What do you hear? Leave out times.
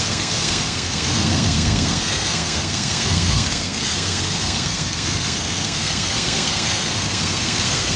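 Heavy rain drumming on a car's roof and windshield, heard from inside the cabin as a steady loud hiss.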